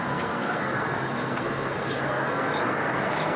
Paisaje sonoro en lo alto de la sierra (900m). Sonidos distantes del tráfico y maquinaria agricola conviven con las aves que habitan en la vegetación que se extiende por la ladera.
Spain, 24 July 2011